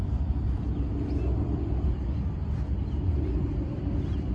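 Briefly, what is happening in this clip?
Open-air background noise: a steady low rumble with a faint hum that swells and fades, and a few short, faint bird chirps.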